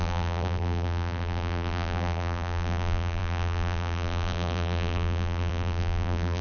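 Street traffic with buses passing close by: a steady low engine rumble over road noise.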